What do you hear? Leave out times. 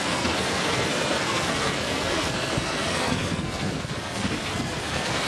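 Waterfall cascading over rock: a steady rush of falling water.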